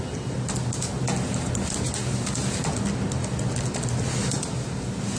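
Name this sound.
computer keyboard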